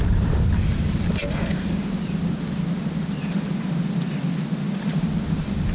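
A boat motor running with a steady low hum, with one sharp click about a second in.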